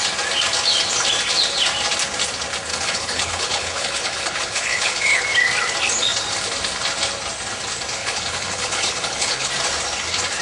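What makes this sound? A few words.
bird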